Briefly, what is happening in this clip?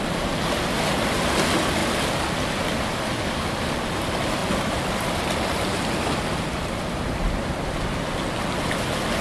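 Ocean surf: a continuous wash of water.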